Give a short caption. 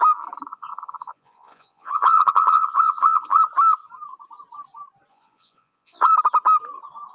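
Zebra dove (perkutut) singing: about ten phrases, each a rapid run of short staccato cooing notes.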